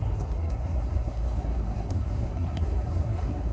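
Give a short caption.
Semi truck's diesel engine and tyres droning steadily inside the cab while driving on a snow-covered highway.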